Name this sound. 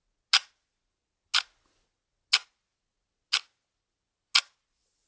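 clock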